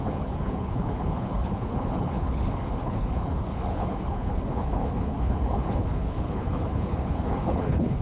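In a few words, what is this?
electric train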